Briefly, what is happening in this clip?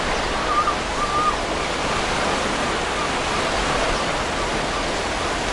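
Ocean waves washing onto a sandy beach.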